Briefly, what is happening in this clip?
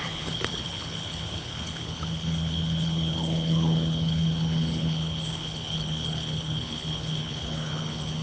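Steady chorus of night insects, an even high trill throughout.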